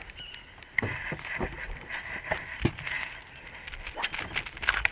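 A small fish splashing at the surface as it is reeled to the boat, then scattered clicks and knocks as it is swung aboard on the lure, with one sharp knock about three seconds in.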